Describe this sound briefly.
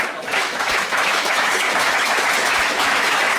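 A large audience applauding.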